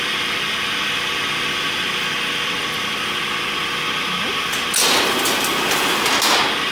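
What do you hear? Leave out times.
A band-saw blade knocking against a steel bench as it is handled: three sharp metallic knocks with a short ring.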